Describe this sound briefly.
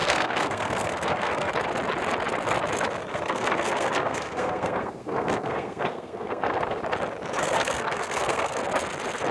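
Strong wind buffeting the microphone, mixed with rough surf surging and breaking against rocks, in a loud, uneven rush that rises and falls.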